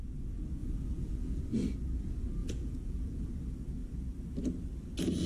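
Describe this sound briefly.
A steady low rumble runs under a few light clicks and knocks from hands working at a front-loading washing machine's door opening and rubber seal.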